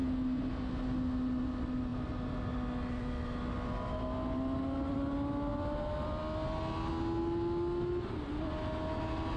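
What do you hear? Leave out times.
Kawasaki Ninja ZX6R's inline-four engine running at fairly steady riding revs.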